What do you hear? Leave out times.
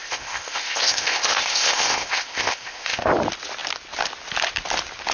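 Footsteps of a person walking briskly, picked up close by a body-worn camera.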